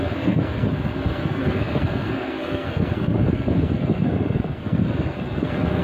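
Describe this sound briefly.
Steady rushing of an electric fan with an unsteady low rumble.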